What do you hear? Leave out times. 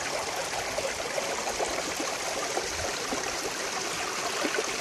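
Small rocky creek running and trickling over stones: a steady rush of water.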